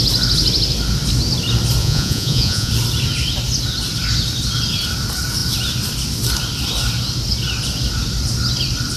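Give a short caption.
Outdoor birdsong: many short high chirps with a couple of brief trills, over a steady low rumble.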